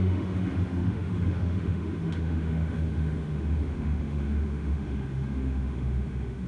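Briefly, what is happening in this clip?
Aerial ropeway running as a gondola pulls away from the summit station: a steady low mechanical hum and rumble from the moving haul cable and its machinery, slowly fading.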